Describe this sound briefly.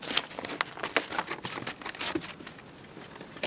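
A dog's paws crunching on crusted snow.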